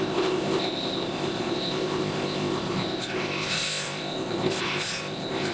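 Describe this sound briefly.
Steel file rasping against a wooden wheel spinning in a drill press, rounding its edge, over the steady hum of the drill press motor.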